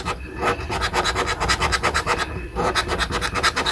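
Scratchcard's silver latex coating being scratched off in rapid, even strokes, several a second, uncovering the number panels.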